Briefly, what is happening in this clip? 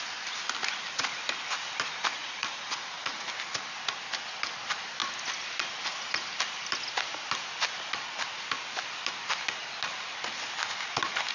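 Soccer ball being juggled on the feet.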